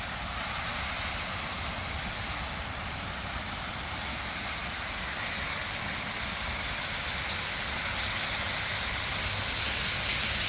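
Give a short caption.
City street traffic on rain-wet roads: a steady wash of tyre and engine noise.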